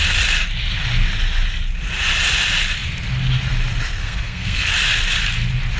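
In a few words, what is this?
skis on snow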